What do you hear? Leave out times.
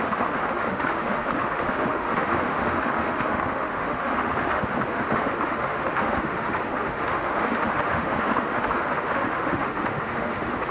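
Steady rush of wind and road noise inside a moving vehicle travelling along a road.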